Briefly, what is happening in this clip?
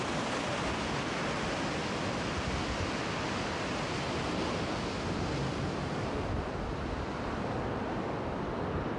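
Steady rush of surf breaking against chalk sea cliffs below, mixed with wind.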